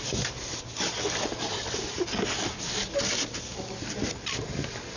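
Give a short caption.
Handling noise close to the microphone: irregular clicks, taps and rustling of cloth as a bisque doll and its clothes are moved about.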